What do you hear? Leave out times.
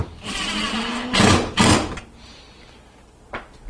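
Cordless drill driving a screw into a refrigerator's plastic back panel.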